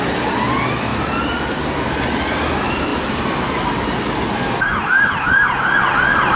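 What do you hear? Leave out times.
Emergency vehicle sirens: a slow rising and falling wail with engine and road noise beneath.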